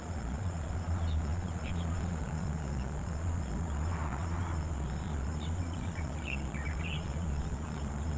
Riverside Park, Birds singing
Zoom H4n +Rode NT4